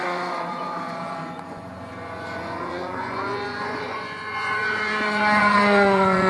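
O.S. 65LA two-stroke glow engine of a Bridi UFO radio-controlled airplane running in flight. Its pitch falls as the plane passes, rises again, then grows loudest and drops in pitch on a closer pass near the end.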